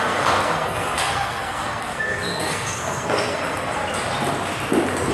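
Table tennis balls clicking off paddles and tables, with irregular hits and short pings over a background murmur of voices.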